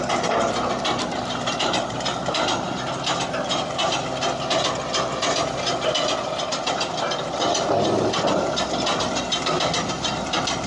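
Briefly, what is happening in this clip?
Tractor-towed Kivi-Pekka stone picker at work: a dense, rapid clatter of stones and soil rattling through the machine, over the steady hum of the tractor engine.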